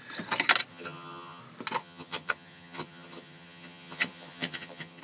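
Irregular light clicks and taps of hands working at plastic hose fittings and a filter housing, over a faint steady hum.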